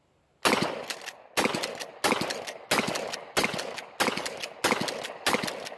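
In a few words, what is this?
shotgun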